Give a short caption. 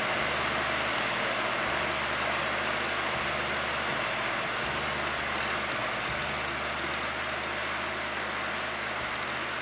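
A Dongfeng tractor's diesel engine runs steadily as the tractor drives off down a dirt lane.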